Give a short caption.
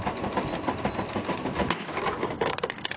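Theo Klein Miele toy washing machine running with water in its drum, its small electric motor spinning the drum with a fast, even rattle.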